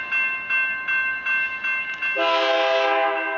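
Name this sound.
train horn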